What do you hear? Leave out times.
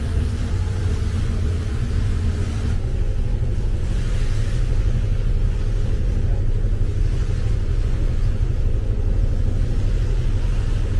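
Passenger ferry's engine running steadily at cruising speed, a low, even drone.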